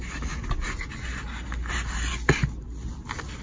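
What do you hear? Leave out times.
Soft rustling and scraping of a fabric dust bag and its cardboard gift box being handled as a small leather card holder is drawn out of the bag.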